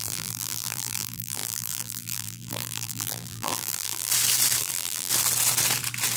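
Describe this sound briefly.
Hands handling a smartphone's retail packaging.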